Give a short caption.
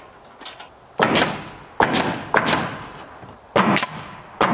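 Pneumatic nail gun firing nails up into wooden boards on the underside of an eave.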